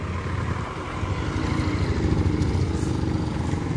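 Car and motorcycle engines running on a narrow road as the vehicles ease past at low speed, with the motorcycle engines growing louder as they come closer.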